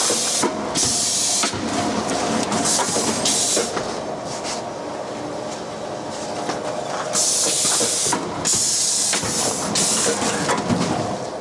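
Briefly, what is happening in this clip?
Cigarette film-wrapping machine running: a steady mechanical hum with a clatter of small clicks from its rollers and feeders, broken by repeated short bursts of hiss that come in clusters.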